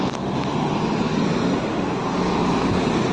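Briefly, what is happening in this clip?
Street traffic noise as a Trolza Megapolis trolleybus draws up to a stop, growing slowly louder as it comes close.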